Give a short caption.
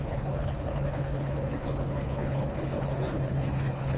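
A steady, low engine drone that grows gradually louder.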